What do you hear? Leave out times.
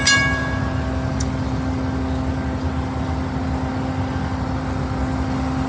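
Railroad grade-crossing warning bell ringing in rapid, evenly spaced strikes while the crossing gates lower.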